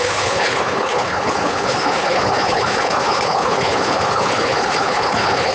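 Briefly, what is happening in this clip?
Bench belt sander grinding the steel blade of a homemade parting tool flush with its wooden handle.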